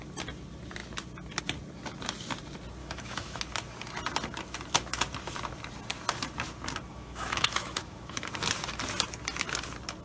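Plastic zip-top bag crinkling and rustling as a bagged potted plant is handled and set down, with many light clicks and taps scattered throughout. The crinkling is heaviest late on.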